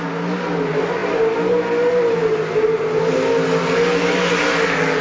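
Winged sprint car's V8 engine running hard through a lap, one car alone on the track, its pitch wavering slightly through the turn and the sound growing louder and brighter near the end.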